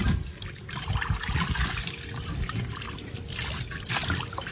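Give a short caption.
Water running from a plastic tap into a terracotta clay bowl, trickling and splashing as the bowl fills.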